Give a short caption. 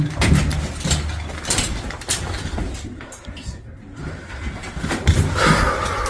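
Footsteps and scuffs on the rocky floor of a mine tunnel, a scatter of sharp clicks and crunches, with short stretches of indistinct voices from people nearby.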